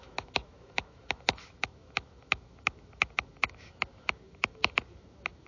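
Stylus tip tapping on an iPad's glass screen during handwriting: an irregular run of sharp little clicks, about four a second.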